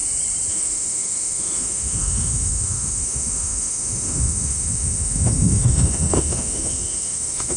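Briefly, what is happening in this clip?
A steady, high-pitched chorus of summer insects from the wooded shore, with faint bird chirps here and there.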